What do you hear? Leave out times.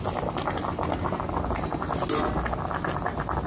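Tom yum fish soup boiling hard in an aluminium pot: dense, steady bubbling made of many small pops.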